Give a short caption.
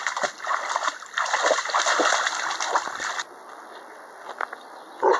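Irish Wolfhound puppy splashing and pawing in shallow water.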